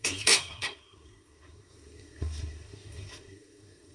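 A metal ladle clinking against the metal pressure-cooker pot, three quick ringing clinks in the first second, then a duller knock a little over two seconds in and one more light clink, over a faint steady hum.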